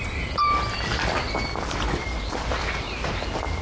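Footsteps of a person walking slowly over grass and bare ground, a few soft irregular steps. Short high chirps of birds sound over them, the clearest one about half a second in.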